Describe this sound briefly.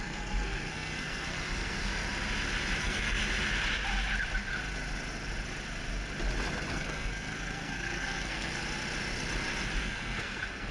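Go-kart engine running at speed, heard from on board, its note swelling and easing several times with a steady low rumble underneath.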